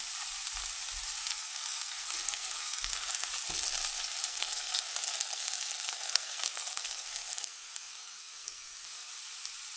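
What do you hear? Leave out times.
Sliced onions sizzling in oil and butter in a pot, stirred and scraped with a silicone spatula as their moisture cooks off and they caramelize. The sizzle changes abruptly a few times.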